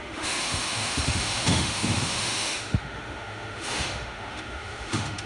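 Compressed air hissing out of a pneumatic tool opened up for valve repair: a steady hiss for about two and a half seconds, then a shorter puff about three and a half seconds in. A few light clicks and knocks of the tool's parts being handled.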